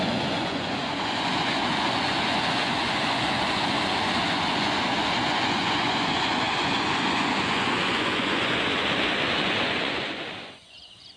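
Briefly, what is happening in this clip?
Floodwater rushing over a small concrete weir on a swollen river.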